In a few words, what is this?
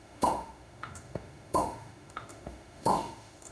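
cupping glass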